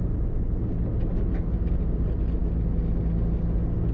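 Engine and road noise of a recovery truck driving steadily, heard from inside the cab: a steady low drone.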